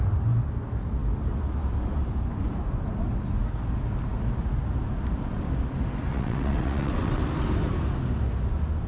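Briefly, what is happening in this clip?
City road traffic: a steady rumble of passing cars.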